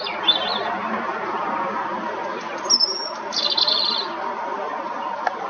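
European robin singing: a few short, high, thin phrases separated by pauses, with a trilled phrase about three and a half seconds in.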